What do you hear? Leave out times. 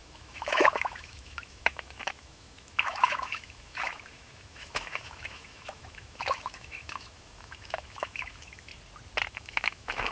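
Shallow water sloshing and splashing in irregular short bursts as someone wades and scoops snails out of it by hand.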